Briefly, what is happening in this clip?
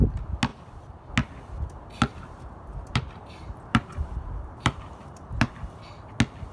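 Rubber basketball dribbled on a concrete sidewalk.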